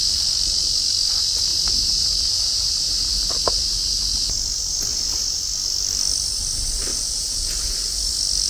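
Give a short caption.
Outdoor insect chorus, a steady high-pitched buzzing drone that never lets up.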